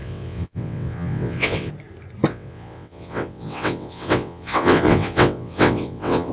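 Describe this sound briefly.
A spoon mashing and stirring boiled potatoes with butter in an aluminium pot.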